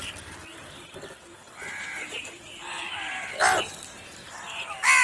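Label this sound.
crow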